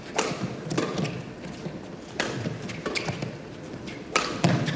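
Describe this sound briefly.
Doubles badminton rally: a quick, irregular series of sharp racket hits on the shuttlecock, about a dozen, with thuds of the players' footwork on the court.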